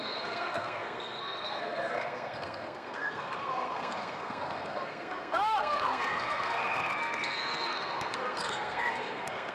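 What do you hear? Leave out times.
A basketball bouncing on a court floor over steady chatter of many voices in a large hall.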